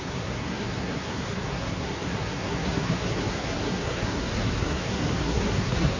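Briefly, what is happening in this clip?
Strong gusty wind buffeting the microphone, in gusts of up to about 40 mph.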